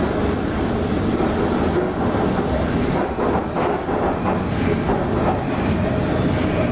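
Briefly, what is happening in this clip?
Inside a London Underground S Stock carriage running through a tunnel: a loud, steady rumble of wheels on rail.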